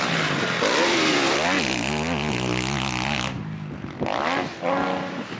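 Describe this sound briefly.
Racing quad bike engines revving hard, rising and falling in pitch as the riders accelerate and back off over the jumps of a dirt motocross track.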